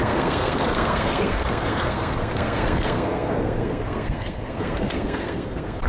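Small waves washing over the rocks at the water's edge, with wind buffeting the microphone. A sudden loud bump near the end.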